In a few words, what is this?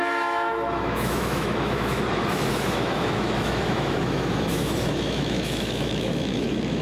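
rail cars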